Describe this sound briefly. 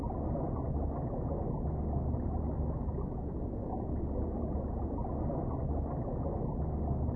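Steady, muffled low rumble of underwater ambience picked up by a submerged camera, dull with almost no high sound and no distinct events.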